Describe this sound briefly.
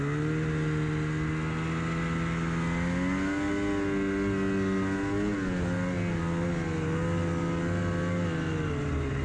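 Snowmobile engine running while riding, its pitch rising and falling repeatedly with the throttle and holding steady in between.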